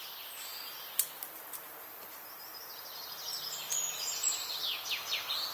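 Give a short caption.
Woodland birds singing and chirping throughout.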